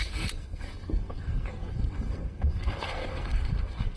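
Wind rumbling on the camera microphone in an open boat, with a short splash of water right at the start and more splashing about three seconds in.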